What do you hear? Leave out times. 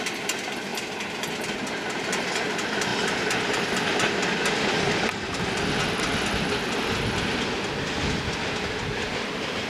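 Empty open coal wagons of a freight train rolling past, their wheels clattering and clicking over the rail joints.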